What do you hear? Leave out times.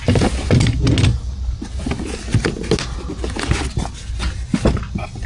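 Work noises of tools and metal parts being handled: scattered clicks, knocks and scrapes.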